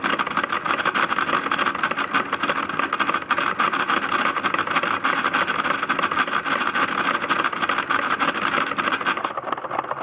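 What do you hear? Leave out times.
Small homemade solenoid engine running steadily, a fast even stream of ticks from its solenoid and contact as the flywheel spins and drives a belt line shaft and a small dynamo.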